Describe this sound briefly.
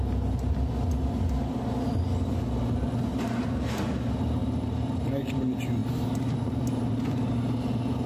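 Electric churros-forming machine running with a steady low motor hum as it extrudes and cuts filled dough pieces, with a few light clicks.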